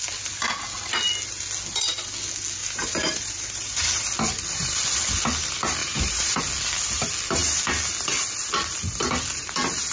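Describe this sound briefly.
Sliced onion and minced garlic sizzling in oil in a stainless steel skillet, stirred with a metal slotted spoon that clinks and scrapes against the pan.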